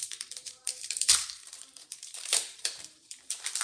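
Foil Pokémon booster pack wrapper crinkling and tearing as it is pulled open by hand, in irregular crackles; the loudest comes about a second in, another about two and a half seconds in.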